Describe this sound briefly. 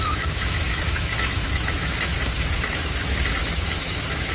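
Rain falling on a waterlogged yard, with scattered drops ticking, over a steady low rumble.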